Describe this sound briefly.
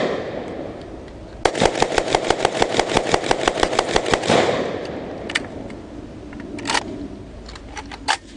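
Short-barrelled AK-pattern rifle firing: about a dozen single shots at uneven intervals, each with a short echo.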